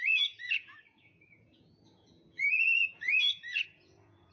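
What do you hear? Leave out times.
Male oriental magpie-robin singing: sharp, loud whistled notes and phrases of rising and falling whistles.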